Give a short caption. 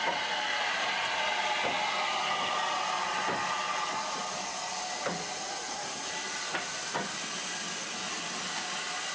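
Southern Railway U class steam locomotive No. 1638 moving slowly past at close range, with a loud, steady hiss of steam. Scattered short metallic clanks and knocks come from the running gear.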